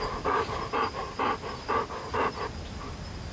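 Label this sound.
dog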